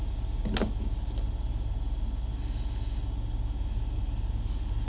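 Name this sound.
room noise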